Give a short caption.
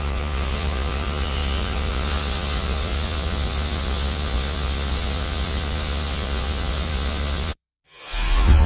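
Volkswagen Beetle engine idling steadily, heard up close in the open engine bay by the alternator and belt.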